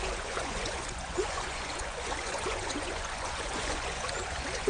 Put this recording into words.
The small Voise river in the quiet village of Houx.